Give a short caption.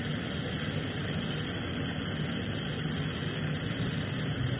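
Glassworking bench torch burning steadily with an even hiss.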